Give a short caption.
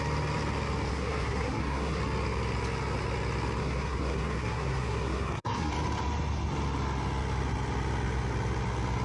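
The diesel engines of a Swaraj 855 and a New Holland 3630 tractor running hard under heavy load as the two tractors pull against each other in a tug-of-war.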